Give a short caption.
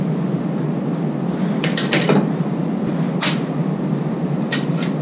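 Small metal clutch parts and snap ring pliers clicking and clinking as they are handled during Sportster clutch reassembly.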